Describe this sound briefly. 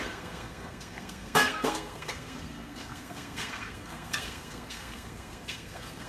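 Clatter of metal serving tongs, steel pots and dishes at a buffet counter: a few sharp metallic clinks, the loudest.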